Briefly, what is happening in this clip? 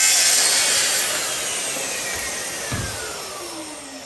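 Festool plunge track saw cutting a melamine panel along its guide rail.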